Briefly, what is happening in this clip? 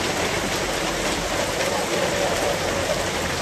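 Heavy rain mixed with hail pouring down onto a flooded street, a steady, even hiss of falling water and ice.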